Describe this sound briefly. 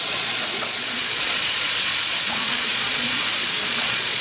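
Steam hissing loudly and steadily from the standing L-class steam locomotive L-3055, swelling and easing a little. Faint voices can be heard underneath.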